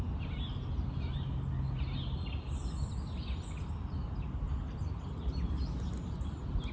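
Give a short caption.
Small birds chirping and singing in scattered short phrases over a steady low background rumble.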